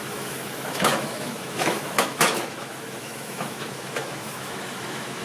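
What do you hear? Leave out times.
JCB 3CX backhoe loader's diesel engine running steadily while its steel bucket digs out broken concrete.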